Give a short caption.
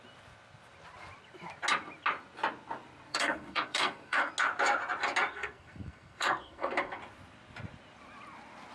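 Repeated sharp knocks on a steel frame plate as it is tapped flat against the pickup's frame before its nut is tightened.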